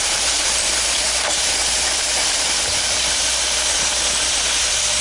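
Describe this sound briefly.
Food sizzling in a wok over a gas wok burner, with a steady hiss and low rumble and frequent clicks and knocks of metal tongs and spatula scraping and tossing against the wok.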